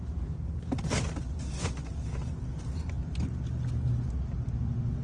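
Vehicle engine idling, a steady low hum heard from inside the cabin, with two brief rustles about a second and one and a half seconds in.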